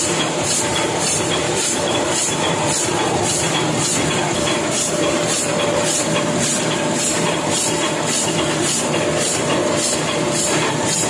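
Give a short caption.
Offset printing press running steadily.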